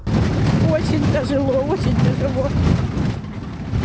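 A person's faint voice over loud, dense rumbling noise, which eases about three seconds in.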